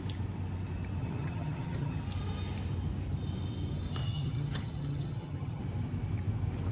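Eating with the fingers: rice being mixed and picked up from a plate, with soft clicks and chewing, over a steady low rumble.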